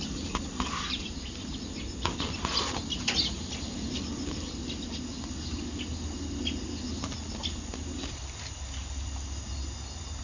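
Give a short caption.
Background ambience: a steady low hum with faint insect chirping and a few scattered clicks or rustles.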